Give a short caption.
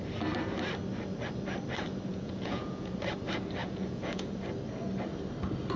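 Hand screwdriver turning a screw through a metal leg's foot plate into a wooden tabletop.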